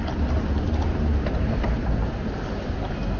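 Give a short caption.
Airport terminal hall ambience: a steady low rumble with faint distant voices and a few light clicks.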